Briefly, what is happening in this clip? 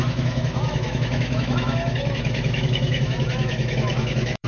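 A car engine idling with a low, steady rumble, with voices in the background.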